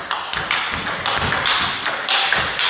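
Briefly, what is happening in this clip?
Table tennis ball being hit back and forth in a fast rally: a rapid run of sharp clicks of ball on bat and table, with hall echo.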